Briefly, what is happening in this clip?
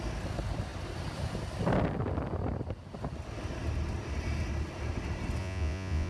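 Cessna 172 Skyhawk's piston engine and propeller running at low power, heard from inside the cockpit with wind noise, through the last of the approach and the landing.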